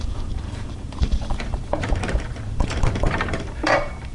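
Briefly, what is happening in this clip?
Handling noises from fitting a cam cover gasket: a scatter of light clicks and knocks as the parts are moved and pressed into place.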